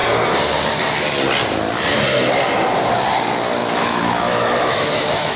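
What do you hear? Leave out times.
Motorcycle engine running hard as the bike laps the vertical wooden wall of the drum.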